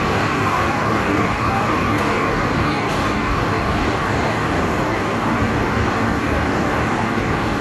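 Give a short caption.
Boeing 787-10's Rolls-Royce Trent 1000 jet engines winding down after shutdown at the gate: a steady rushing noise with whines that slowly fall in pitch.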